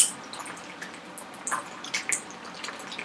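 Water being drunk from a plastic bottle: irregular small wet clicks and gulps of swallowing, the loudest just under half a second in.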